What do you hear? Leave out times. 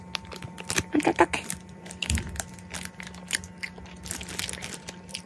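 A person eating close to the microphone: crunchy bites and chewing of lettuce wraps, with many short clicks scattered throughout.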